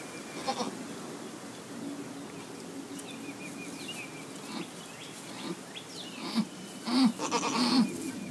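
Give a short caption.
Nubian doe in labor crying out as she strains to push.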